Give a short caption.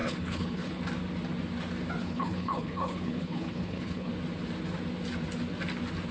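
A dog eating dry kibble from paper plates, with scattered crunches and clicks over a steady low hum.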